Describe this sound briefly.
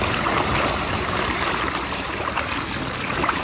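Floodwater draining into a storm drain grate as the leaves clogging it are cleared, swirling down in a whirlpool.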